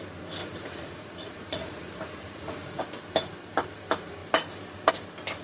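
A metal spoon scraping and knocking against a tilted pan as par-cooked rice is pushed out of it into a cooking pot. The sharp clinks start about halfway through and come about two or three a second.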